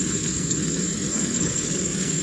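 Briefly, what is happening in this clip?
Beaten eggs sizzling in oil in a small wok over a portable gas-canister stove, with the burner's steady hiss underneath and occasional clicks and scrapes of the utensil stirring the eggs in the pan.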